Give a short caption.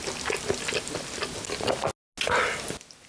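Close-up eating sounds.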